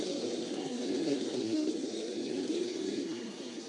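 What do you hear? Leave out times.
Radio-controlled Walker Bulldog light tank running.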